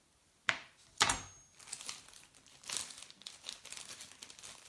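Two sharp knocks of a knife blade striking a wooden cutting board as a small block of clear glycerin soap is cut, then a plastic zip-top bag crinkling steadily as it is handled.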